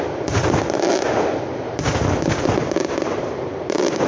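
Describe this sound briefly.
Maltese festa aerial fireworks (murtali) bursting overhead in a rapid barrage.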